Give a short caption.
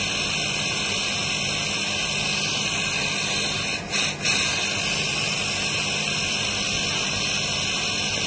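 Hermetic refrigerator compressor, rigged as an air compressor, running steadily: a steady hum with a hiss above it as it pumps air into an R22 refrigerant cylinder and the pressure slowly builds.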